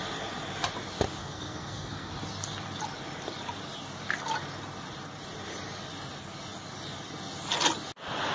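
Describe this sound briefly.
Milk poured from a plastic bottle into a plastic measuring spoon over a bowl, with a few light clicks and taps of the spoon.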